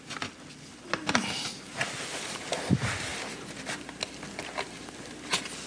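Hands working a laptop's bottom cover loose: light clicks and scraping as the shell is lifted and pushed against its clips, with a soft knock about three seconds in.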